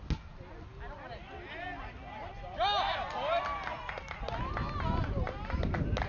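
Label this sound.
kickball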